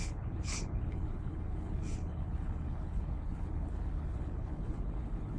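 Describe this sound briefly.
Steady low road and engine rumble inside a car's cabin while driving at speed.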